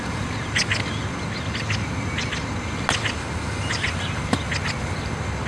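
A golf club strikes a range ball in a single sharp click a little over halfway through, the loudest sound here. Short bird chirps are heard on and off in the background.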